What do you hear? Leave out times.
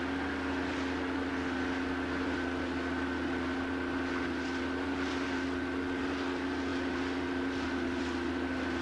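Boat engine running at a steady speed, heard from aboard: a constant drone with a higher steady whine above it and irregular hiss over the top.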